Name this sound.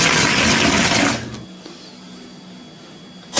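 ironing board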